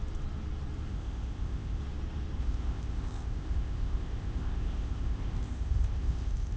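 Interior of a Volvo MCV Evora single-deck bus on the move: a steady, deep engine and road rumble heard from inside the passenger saloon.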